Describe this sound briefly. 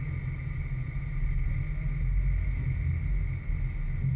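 Wind buffeting the camera microphone.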